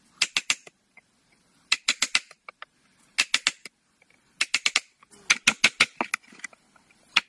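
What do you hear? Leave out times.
Wooden mallet striking a steel chisel into a thick wooden disc.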